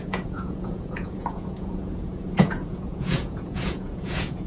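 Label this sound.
handling noise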